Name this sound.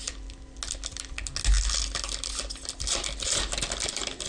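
card pack wrapper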